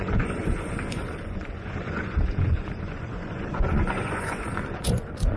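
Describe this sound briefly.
Mountain bike rolling along a dirt singletrack: a steady rumble of tyres on the trail with wind on the microphone, and frequent short knocks and rattles from the bike over bumps and roots.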